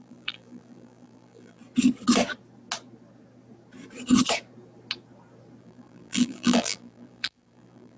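Chef's knife slicing through a peeled daikon radish on a wooden cutting board: three short bursts of crisp cuts about two seconds apart, with a few single light clicks between them.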